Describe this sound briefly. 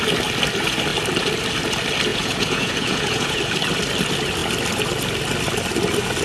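Muddy water trickling and splashing steadily as it runs through a cut in an earthen paddy bank and down a small ditch.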